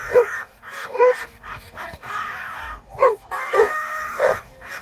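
A dog giving a string of short, high yowling calls, with one long wavering howl about two seconds in.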